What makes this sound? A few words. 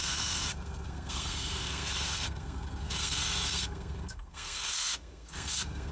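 airbrush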